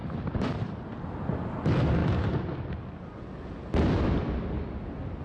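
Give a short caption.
Aerial firework shells bursting one after another: repeated loud bangs and booms.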